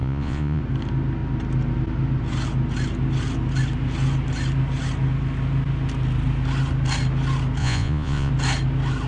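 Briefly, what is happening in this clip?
Stihl 2-in-1 file guide filing the cutters of a 3/8 Pico low-profile chainsaw chain.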